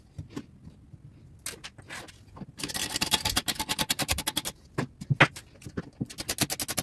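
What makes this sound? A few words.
screwdriver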